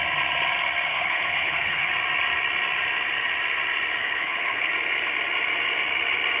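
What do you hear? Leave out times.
Tractor working through wheat stubble, its engine and driven machinery giving a steady mechanical whine made of several even tones.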